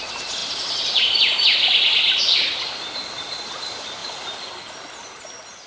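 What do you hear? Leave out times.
River water rushing and splashing over a shallow stony riffle, a steady flowing sound, with birds calling.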